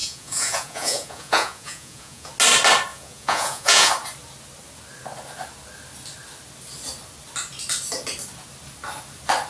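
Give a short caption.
Knife and spatula clinking and scraping against a cake tray and plate as a slice of cake is cut and lifted out: scattered light clicks.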